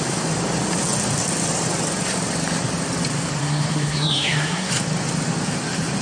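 Outdoor ambience: a steady hiss over a low, even hum, with one short call that slides down in pitch about four seconds in.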